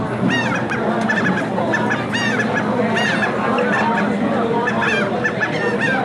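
Seagulls calling over and over, short cries that rise and fall in pitch, over a steady outdoor hubbub.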